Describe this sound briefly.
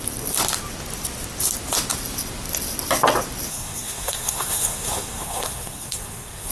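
A small taped cardboard card mailer being pried open by hand: faint, scattered rips of tape and crackles of cardboard.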